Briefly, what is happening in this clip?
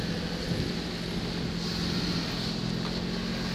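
A steady low engine hum.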